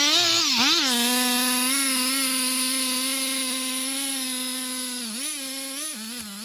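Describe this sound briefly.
Two-stroke chainsaw revving up to full throttle and running high and steady while cutting into a tree trunk. Its pitch dips briefly a few times.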